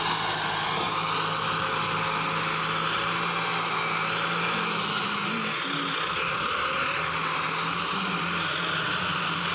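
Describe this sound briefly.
Massey Ferguson tractor's diesel engine running hard under heavy load, pulling an overloaded trolley of soil.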